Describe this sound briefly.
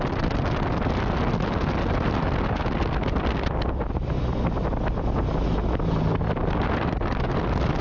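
Wind rushing over the microphone while riding a Yamaha MT-09 Tracer motorcycle.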